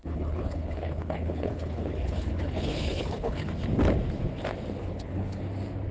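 A body-worn action camera scraping and bumping against brickwork as its wearer climbs out through a gap, with small knocks and one loud thump a little under four seconds in, over a steady low rumble.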